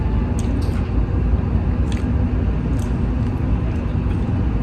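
A person eating with a fork: a few faint clicks and chewing sounds over a steady low room rumble.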